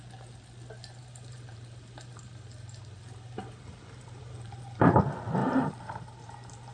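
A drinking glass knocking down hard against a hard surface about four and a half seconds in, a single sharp clunk followed by a brief clatter; otherwise only a faint steady hum.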